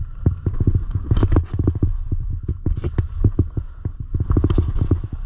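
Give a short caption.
Skis scraping and chattering over thin, tracked snow while skiing downhill, with wind rumbling on the camera microphone. Irregular clicks and scrapes of the ski edges go on throughout.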